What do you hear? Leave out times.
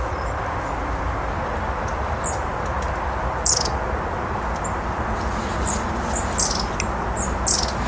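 Long-tailed tits calling.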